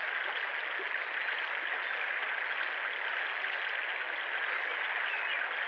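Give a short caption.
Shallow river water flowing, a steady rushing hiss.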